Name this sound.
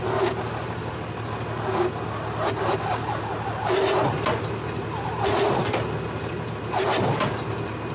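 bale wrapper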